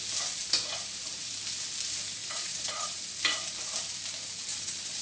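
Cut okra frying in a little oil in a pan: a steady sizzle, with a few sharp clicks of the stirring utensil against the pan.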